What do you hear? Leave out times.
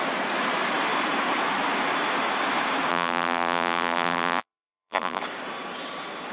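Forest insect chorus: a high, rapidly pulsing buzz over a steady background hiss.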